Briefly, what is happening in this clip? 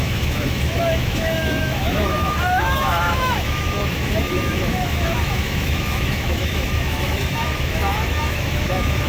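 Steady low engine idle from emergency vehicles standing by at the scene, with scattered voices talking.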